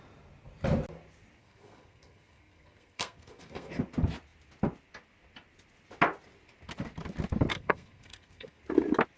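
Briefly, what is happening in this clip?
Reassembly of a 1950s Ransomes Ace Mk.2 push reel mower on a wooden workbench.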